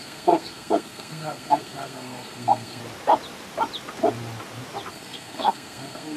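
Hens clucking in short, separate notes, with a chick's faint high peeps between them and a sharp click near the end.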